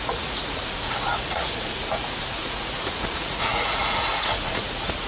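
Hands handling a small metal model engine car: a few light clicks and knocks, the loudest about one and a half seconds in, then a short rustling scrape near the middle.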